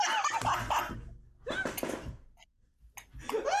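A young man laughing hard in bursts, with a short lull a little past halfway before the laughter picks up again.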